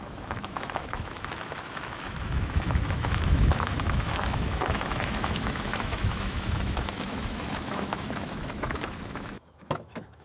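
Wind buffeting the microphone, with dry grass stalks crackling and rustling against it. The sound is loudest about three and a half seconds in and cuts off suddenly near the end.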